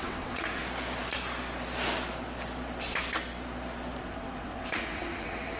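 Sharp clicks of a pneumatic gripper unit being worked. About five seconds in, a loud click is followed by a steady hiss of compressed air as the gripper cylinder drives down, ending with another click near the end.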